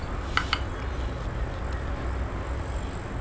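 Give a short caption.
Steady low background rumble.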